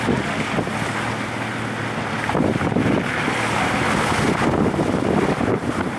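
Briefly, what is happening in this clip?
Wind rushing and buffeting over the microphone, with the low sound of SUVs driving through mud underneath.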